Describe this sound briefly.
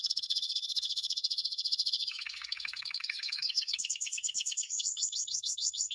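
Domestic canary singing loudly.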